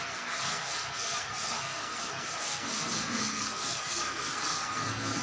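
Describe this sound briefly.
A board duster rubbed rapidly back and forth across a chalkboard, erasing chalk writing in quick repeated scrubbing strokes.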